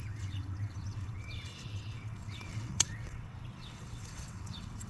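Fishing pliers clicking twice, about three seconds apart, while working a deep-set hook out of a bass's throat, over a steady low rumble and faint chirping.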